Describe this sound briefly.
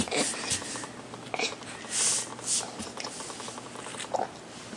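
A baby making short breathy huffs and spluttering mouth noises right at the microphone.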